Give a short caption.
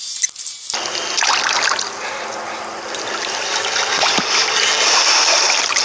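Water splashing and sloshing as a hooked largemouth bass thrashes at the surface while it is played in, with many sharp clicks and pops.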